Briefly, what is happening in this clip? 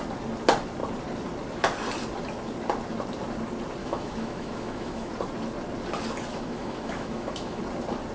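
Metal spoon stirring a wet macaroni-and-cheese mixture in a stainless steel pot, with a few sharp clinks of the spoon against the pot over a steady low hiss.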